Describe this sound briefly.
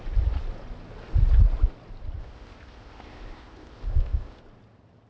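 Sea water washing and lapping against the rocks of a cliff inlet, a steady wash broken by a few low thuds.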